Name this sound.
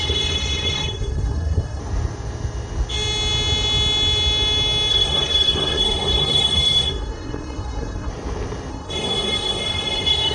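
locomotive alarm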